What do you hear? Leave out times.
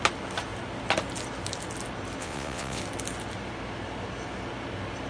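A few short clicks and taps of plastic DVD cases being handled, over a steady low hum.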